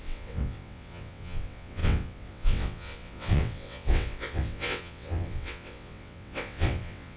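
Ferrets tugging and dragging shoes across a hardwood floor: irregular knocks and thumps as the shoes bump on the boards, the loudest near the end.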